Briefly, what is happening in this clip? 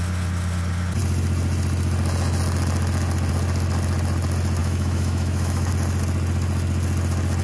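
An engine-driven welding machine running steadily with a deep hum, under the crackle and hiss of a stick-welding arc laying a 6010 root pass.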